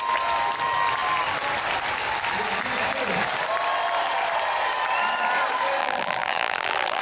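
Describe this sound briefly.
Concert audience applauding: steady, loud clapping throughout, with cheers and shouted voices over it.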